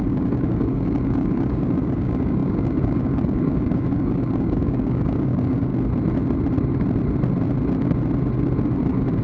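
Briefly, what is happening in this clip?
Steady drone of a jet airliner's engines and rushing air, heard inside the passenger cabin at the window, with a faint steady whine above it.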